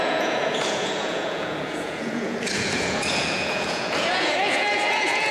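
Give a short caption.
Sports shoes squeaking repeatedly on a sports-hall floor during an indoor football game: many short, high squeals come one after another. The ball is kicked and bounces, and players' voices are heard, all echoing in the large hall.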